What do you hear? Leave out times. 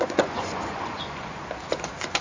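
Shiba Inu chewing on a plastic drink bottle held between its paws, working at the cap with its teeth. The plastic gives irregular sharp clicks and crackles, some loud, some faint.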